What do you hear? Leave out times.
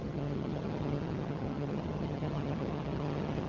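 Heavy sea surf breaking steadily on a beach and rock shelf, a continuous rushing wash, with wind buffeting the microphone.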